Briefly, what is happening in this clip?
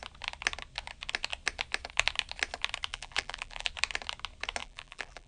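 Fast typing on a Royal Kludge RKG68 mechanical keyboard with linear KTT Red Wine switches lubed with Super Lube and Aifei doubleshot ABS keycaps: a dense stream of keystrokes.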